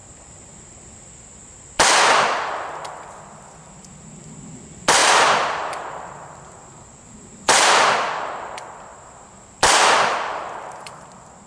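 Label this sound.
pistol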